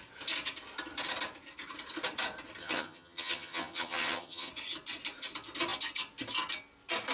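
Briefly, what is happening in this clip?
Screwdriver turning out a small screw and small metal parts clicking and rattling as a gas furnace's flame rod is unfastened and worked free of its sheet-metal burner bracket.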